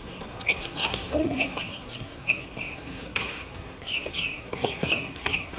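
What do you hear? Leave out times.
Young chicks peeping over and over in short, high, falling calls.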